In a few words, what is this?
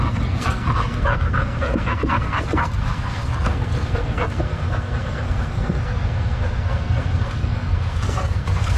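dog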